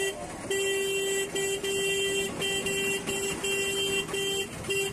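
A vehicle horn honking again and again at one steady pitch: about ten blasts, some short toots and some held for nearly a second, over the noise of street traffic.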